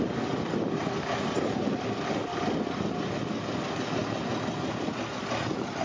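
Star fire truck's diesel engine idling steadily.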